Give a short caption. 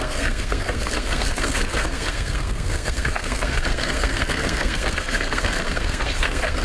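Wind rushing over the helmet camera's microphone, with tyres running over dry, rough dirt singletrack and the mountain bike rattling as it rolls downhill.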